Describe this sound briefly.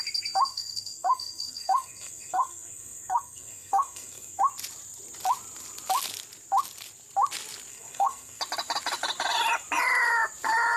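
White-breasted waterhen calls.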